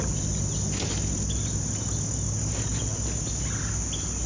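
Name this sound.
insects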